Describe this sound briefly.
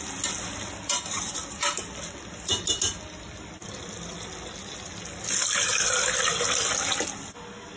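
Water poured in several short spells, with pots and utensils clinking and knocking in between.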